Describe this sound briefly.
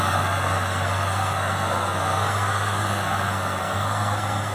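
Heavy diesel engine of a wheel loader running at a steady hum and revving up a few times, its pitch rising.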